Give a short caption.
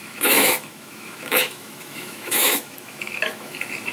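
A person slurping spicy cold mixed noodles (bibim-myeon) from a bowl held to the mouth: a series of about eight short, sharp slurps, with chewing between them.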